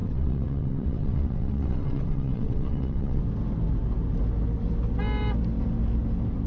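Steady low rumble of a car's engine and tyres heard from inside the cabin while driving, with one short vehicle-horn honk about four and a half seconds in. The sound cuts off suddenly about a second before the end.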